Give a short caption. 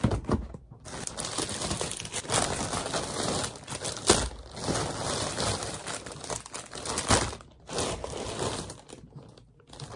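Plastic parcel packaging being handled and opened: irregular crinkling and rustling with some tearing, broken by a couple of short pauses.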